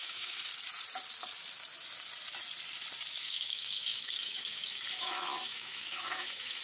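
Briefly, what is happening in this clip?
Sliced onions sizzling as they fry in hot oil in a kadai; the sizzle starts suddenly as they go in. A flat metal spatula stirs them, with frequent light scrapes and taps against the pan.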